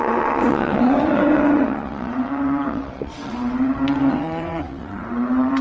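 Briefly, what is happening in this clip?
Several cattle mooing: a string of long, overlapping moos, one after another.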